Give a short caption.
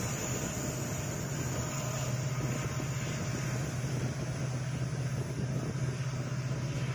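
Passenger train coach running at speed, heard from the open doorway: a steady low rumble of wheels on rails.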